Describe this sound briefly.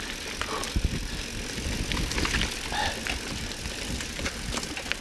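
Mountain bike ridden fast over a bumpy dirt trail, heard from a handlebar-mounted camera: a steady low rumble of tyres and air rush, with scattered clicks, rattles and a few knocks from the bike jolting over the ground.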